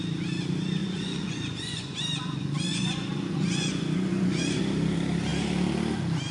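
Short, high, arched chirping animal calls repeating several times a second, over the steady low drone of an engine that stops near the end.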